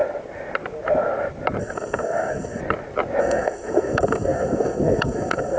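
Mountain bike rattling over a bumpy dirt singletrack: irregular sharp clicks and knocks as it hits bumps, over a steady rush of wind and tyre noise.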